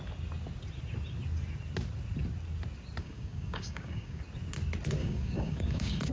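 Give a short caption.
Newly lit campfire of split-wood kindling and shavings crackling.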